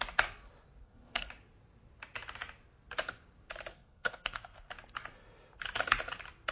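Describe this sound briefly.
Typing on a Logitech G413 mechanical keyboard: quick runs of key clicks in bursts, broken by short pauses.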